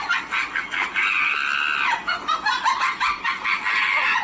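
Chicken clucking: a fast run of short clucks, with one longer held call about a second in.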